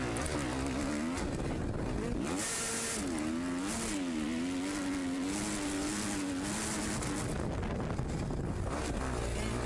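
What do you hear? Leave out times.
Motocross dirt bike engine heard up close from the bike itself, revving up and dropping back over and over as it is ridden hard around the track.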